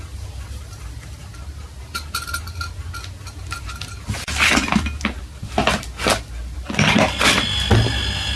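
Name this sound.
fridge compressor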